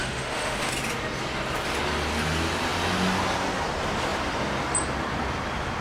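Steady background rumble and hiss like street traffic, with a brief high squeak about five seconds in.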